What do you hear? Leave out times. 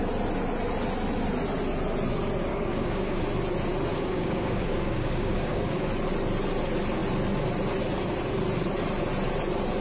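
Search-and-rescue helicopter hovering low overhead: steady rotor and turbine noise.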